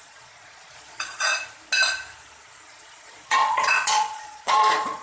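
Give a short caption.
Dishes and utensils clinking and clanging against an aluminium karahi as ingredients are added to it: a series of sharp, ringing metallic strikes.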